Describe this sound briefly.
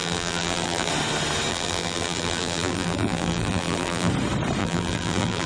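Motorcycle engine running while riding.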